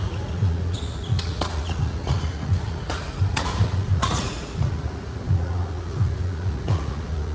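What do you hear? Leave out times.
Badminton rally.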